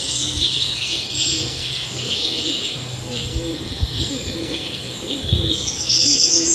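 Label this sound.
bird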